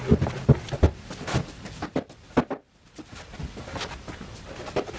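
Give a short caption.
Flat-pack workbench parts of 18 mm pine plywood knocking and bumping as the panels are handled and slotted together: a run of separate knocks and thuds.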